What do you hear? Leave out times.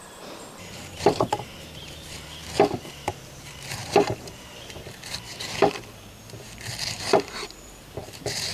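A knife peeling a cantaloupe.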